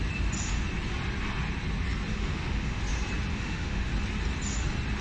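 Automatic biscuit arranging and flow-wrap packing line running: steady machine noise from its conveyors and drives, with two short hisses, one about half a second in and one near the end.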